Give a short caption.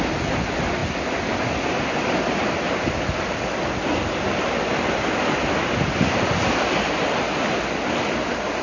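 Sea water rushing and breaking in a moving ship's wake, with steady wind on the microphone.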